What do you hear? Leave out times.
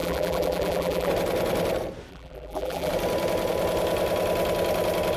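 Sailrite Ultrafeed walking-foot sewing machine stitching a zipper onto vinyl mesh fabric.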